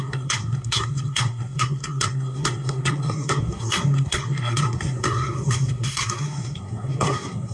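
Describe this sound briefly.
A metal spatula stirring chicken gulai in a frying pan, clicking and scraping against the pan many times at an uneven pace, over a steady low hum.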